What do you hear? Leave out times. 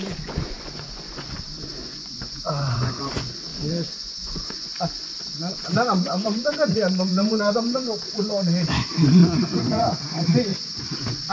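Insects droning steadily in the forest: one high-pitched, unbroken buzz.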